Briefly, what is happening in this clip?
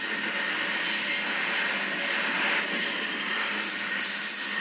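Kamaz fire truck's diesel engine running close by, a steady rough, rasping noise.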